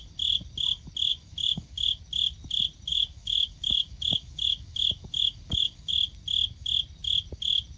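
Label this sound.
cricket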